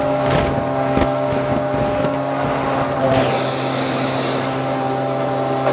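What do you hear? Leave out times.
Bissell PowerLifter vacuum cleaner running steadily with a motor hum.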